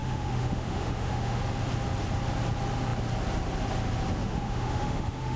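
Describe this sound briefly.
Motorboat engine running steadily while towing, with wind on the microphone.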